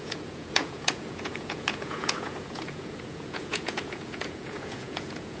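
Pen writing on lined notebook paper: faint, irregular ticks and taps of the pen tip against the page, a few each second.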